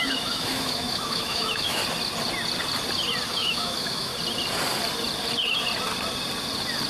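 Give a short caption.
A steady chorus of insects trilling in a fast, even pulse.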